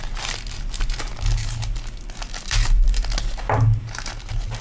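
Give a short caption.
Foil wrapper of a 2021-22 Upper Deck SP Game Used hockey card pack being torn open and crinkled by hand: a long run of irregular sharp crackles and rustles.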